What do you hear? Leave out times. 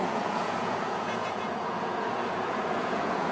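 Road traffic.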